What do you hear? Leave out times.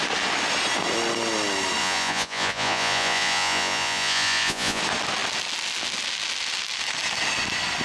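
Aerial fireworks display.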